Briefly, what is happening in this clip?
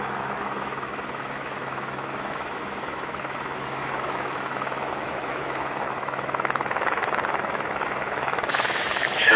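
Aerospatiale AS350B2 Ecureuil helicopter running steadily on the ground before take-off: an even turbine-and-rotor hum with a low drone under it.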